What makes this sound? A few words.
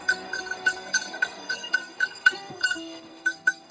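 dog bell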